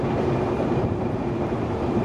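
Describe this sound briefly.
Long metro escalator running: a steady mechanical rumble with a constant hum and a thin high whine, and a few faint clicks from the moving steps.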